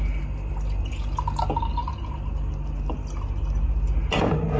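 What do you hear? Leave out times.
Liquid sounds in a glass of home-fermented brew.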